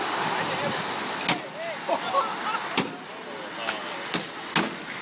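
Sledgehammers striking a BMW M6: four loud, sharp blows at uneven intervals, the last two in quick succession, over a background of street noise and onlookers' voices.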